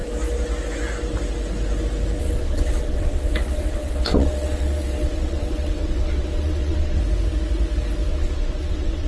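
Steady low rumble with a faint hum, and a single sharp click about four and a half seconds in.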